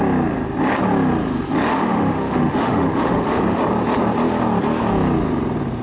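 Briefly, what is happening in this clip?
Tuned Mercedes CLS63 AMG's twin-turbo V8 revved again and again through its quad exhausts.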